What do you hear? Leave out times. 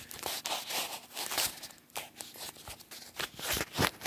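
Handling noise.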